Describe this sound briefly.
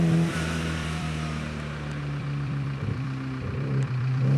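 A Group H Opel Kadett C slalom car's engine being driven hard through a cone slalom, its pitch rising and falling again and again as it accelerates and lifts between gates.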